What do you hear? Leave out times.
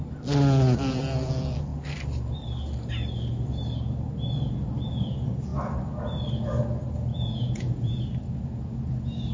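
Carpenter bee buzzing in flight.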